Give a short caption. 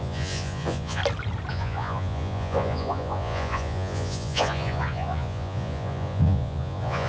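Canoe paddle strokes.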